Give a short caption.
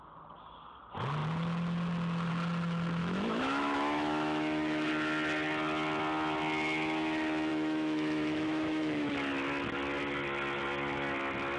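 ASP FS-30 four-stroke model glow engine, converted to control line with a fixed venturi and turning a 10x6 propeller, starting up with an electric starter. A few clicks come first.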